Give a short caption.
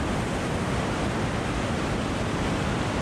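River water pouring over a wide weir in a steady, loud rush of white water.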